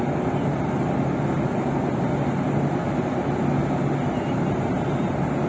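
Self-propelled forage harvester running steadily as it cuts its way into standing maize, a dense, even engine and machinery noise.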